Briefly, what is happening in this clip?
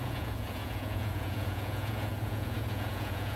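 John Deere S-Series combine running under load while harvesting corn: a steady low engine drone under a broad rushing noise.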